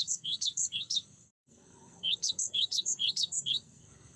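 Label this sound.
tit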